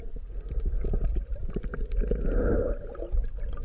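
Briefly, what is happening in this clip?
Underwater sound picked up by a chest-mounted camera while snorkeling: water churning and gurgling against the housing with a heavy low rumble, swells as the arms stroke, and scattered sharp bubble clicks and pops.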